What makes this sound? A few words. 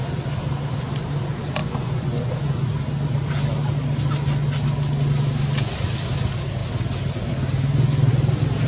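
engine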